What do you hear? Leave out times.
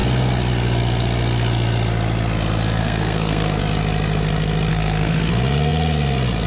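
Sonalika DI-750 III tractor's diesel engine working hard, pulling a harrow through sand.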